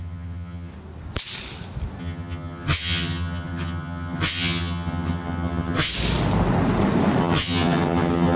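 Five sharp whip cracks, evenly spaced about a second and a half apart, from a whip tipped with a thin Dyneema-fibre popper.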